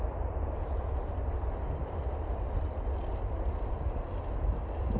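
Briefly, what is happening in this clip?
Steady roar of river water pouring through the open gates of Kaw Dam, mixed with wind buffeting the microphone.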